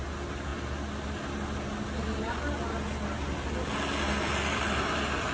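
Jeweler's gas torch flame running with a steady hiss while it heats a gold button on a charcoal block. The hiss grows louder and brighter from about three and a half seconds in.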